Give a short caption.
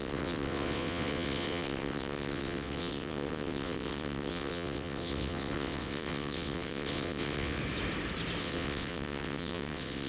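Kobe Electric Railway 6500 series electric train moving slowly through the depot, its wheels clacking over rail joints.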